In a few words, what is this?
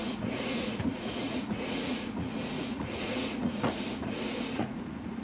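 inflatable toy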